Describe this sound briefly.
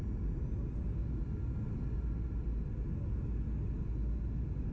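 Boeing 737-900ER cabin noise beside its CFM56-7B engine during landing: a steady low rumble with a faint high engine whine on short final.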